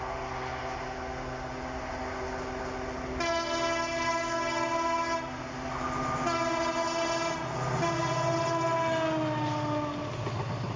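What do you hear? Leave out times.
An Indian Railways WDP4 diesel locomotive, with its EMD two-stroke engine, approaches under power, getting louder.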